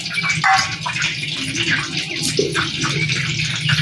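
Small knife clicks and scrapes as garlic cloves are peeled and cut by hand, over a steady hiss. One sharp click stands out about two-thirds of a second in.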